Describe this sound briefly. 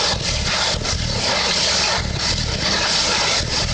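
Horizontal directional drilling rig running a 650 mm hole opener through rock and sand: loud, steady machine noise with a deep drone, a hiss, and a rapid, regular pulsing.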